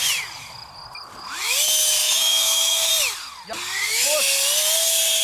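Electric motor and propeller of a small RC paraglider, throttled up to a steady whine and back down three times: a short blip at the start, then two longer runs of about two seconds each.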